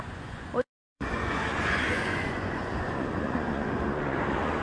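Road traffic on a wide city street: the steady noise of passing cars. It starts after a brief cut to silence about a second in and is louder than the quieter outdoor ambience before the cut.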